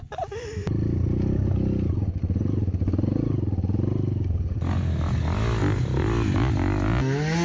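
Trail motorcycle engine revving hard and unevenly, cutting abruptly to different takes about four and a half and six and a half seconds in, the last one rising and falling in pitch. A voice is heard briefly at the very start.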